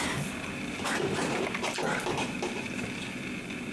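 A person gulping down a thick, icy blended drink, with a few short, faint swallowing and throat noises about one and two seconds in.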